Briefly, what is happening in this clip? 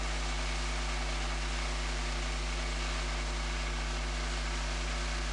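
Ski boat's outboard motor running steadily at towing speed, heard from on board the boat, with an even hiss of wind and rushing wake over it.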